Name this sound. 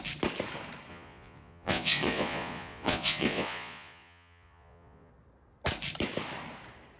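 rifle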